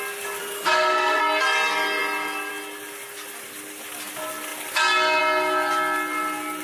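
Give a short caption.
Bells of a five-bell peal in E-flat, Pruneri-cast bronze, struck one stroke at a time on different pitches while hanging still.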